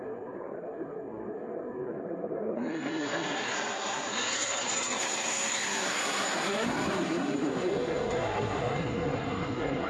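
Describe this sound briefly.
F-16 fighter jets making two low passes. Each pass is a high-pitched turbine whistle that comes in suddenly and builds to a loud jet roar.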